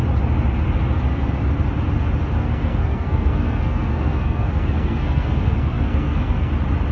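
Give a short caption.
Steady low rumble of a vehicle driving at highway speed, heard from inside the cabin.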